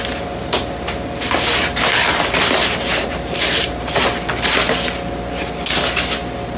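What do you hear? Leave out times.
Clear plastic hotfix transfer tape being peeled off a T-shirt's rhinestones, a run of crackles and rustles as the film lifts away.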